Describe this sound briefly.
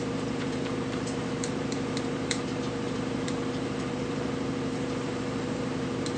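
Steady low hum of room tone, with a few faint, irregularly spaced small clicks.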